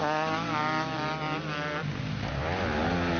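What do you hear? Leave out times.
Motocross motorcycles racing past, engines revving up and dropping back in repeated rising and falling sweeps, in waves as the bikes come by.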